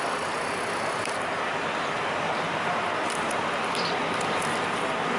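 Steady outdoor ambience: an even rushing noise with a few sharp clicks and faint, short high chirps.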